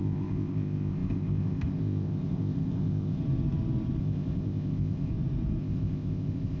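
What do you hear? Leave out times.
Boeing 777-300ER heard from inside the cabin on approach and landing.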